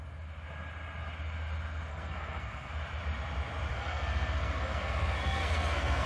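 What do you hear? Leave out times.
DB class 641 diesel railcar train passing close by on the track.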